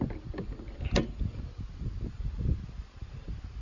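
J1772 charging plug being handled and pushed back into a Toyota RAV4 EV's charge port: soft knocks and rustling with a sharp click a little over a second in. The plug is being reseated to restart charging, which keeps stopping with a system malfunction message.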